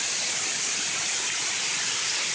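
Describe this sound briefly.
Whitewater of a river cascade pouring over rocks and a small dam weir.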